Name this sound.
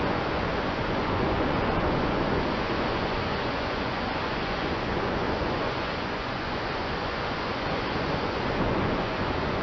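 wind noise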